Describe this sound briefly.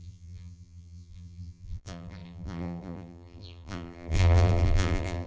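A metal yard gate slamming.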